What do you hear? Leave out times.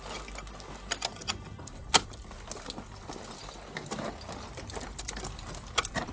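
Ice climbing: irregular sharp knocks and clicks, typical of ice axes and crampons striking into ice, over a steady low rumble.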